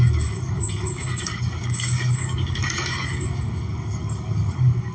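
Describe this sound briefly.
Interior sound of a New Flyer XN40 city bus under way: its Cummins Westport ISL G natural-gas engine and drivetrain give a steady low drone, with scattered rattles and clicks from the body.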